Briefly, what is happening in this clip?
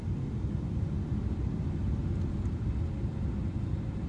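Steady low rumble of a jet airliner heard from inside the cabin during touchdown and the landing roll.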